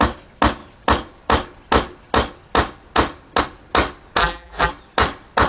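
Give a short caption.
Hammer driving nails into log roof poles.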